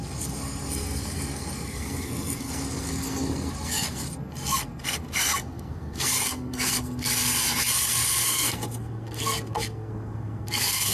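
Electric RC rock crawler climbing over rocks: its motor and geared drivetrain give a steady low whir at first, then a series of short, louder whirring bursts from about four and a half seconds in as the throttle is blipped.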